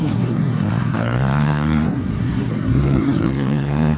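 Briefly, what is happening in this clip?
Several enduro motorcycle engines running and revving, their pitch rising and falling.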